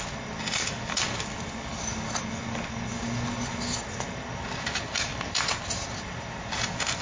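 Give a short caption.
Carving knife whittling a small hand-held wooden carving.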